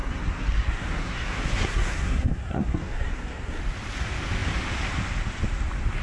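Wind buffeting the microphone in a heavy low rumble, over the steady hiss of small waves breaking on a sandy shore.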